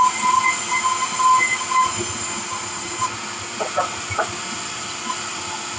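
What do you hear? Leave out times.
Sawmill band saw running and ripping a plank.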